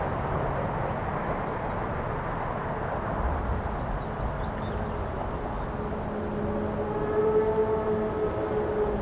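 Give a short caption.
Freight train approaching from a distance: a steady low rumble under outdoor ambience.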